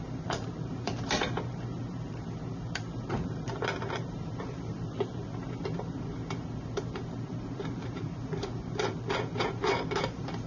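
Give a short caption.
Irregular metallic clicks and taps from a long socket driver turning the centre nut on the stainless-steel lid of a Belgian waffle maker, over a steady low hum.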